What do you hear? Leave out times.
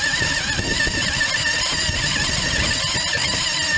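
Radio-controlled car's motor whining high and wavering with the throttle, over a low rumble as it drives across bumpy grass, recorded by a camera mounted on the car.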